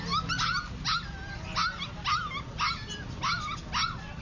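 Puppies yipping and whimpering: short high-pitched cries, two or three a second, over steady low background noise.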